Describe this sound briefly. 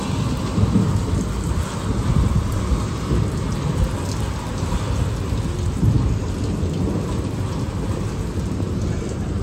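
Heavy rain pouring steadily in a thunderstorm, with thunder rumbling low and continuously underneath it.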